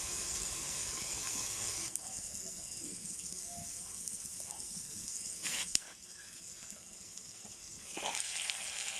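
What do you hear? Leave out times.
Potato strips and green chilies frying in oil in a metal wok, sizzling steadily, with scattered clicks and scrapes of a spatula stirring them.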